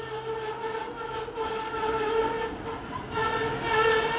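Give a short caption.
SA133 diesel railcar pulling into the station and slowing, with a steady high-pitched squeal over its running noise.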